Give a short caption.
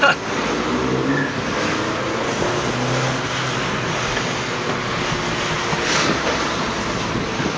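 A car engine and road noise heard from inside the cabin while driving, the engine pitch rising and falling with the throttle.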